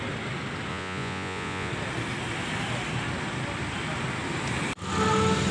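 Primajasa intercity coach driving out past, its engine and tyres a steady noise among the terminal's traffic. About five seconds in the sound cuts off for a moment and a louder traffic sound with a few steady tones takes over.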